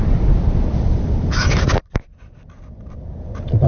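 A cloth rag rubbing and wiping over the polished steel head of a rail-section anvil for about two seconds, cutting off abruptly, followed by a single sharp click.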